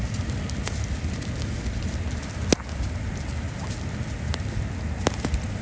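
Campfire crackling, with a few sharp isolated pops (the loudest a little under three seconds in) over a steady low rumbling noise.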